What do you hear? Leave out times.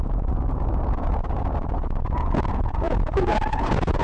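Car engine and road noise of a car driving, heard from inside through a dashcam.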